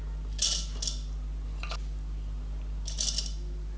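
Soaked mustard seeds spooned from a bowl into a plastic mixer-grinder jar: two short scrapes, one about half a second in and one about three seconds in, with a light tap near two seconds.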